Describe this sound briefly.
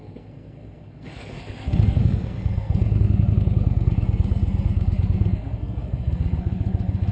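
Cruiser motorcycle engine: a faint low rumble.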